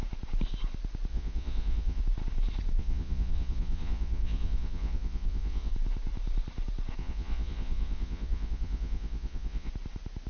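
Wind buffeting the camera microphone, a continuous low rumble that pulses unevenly, with a few faint scuffs.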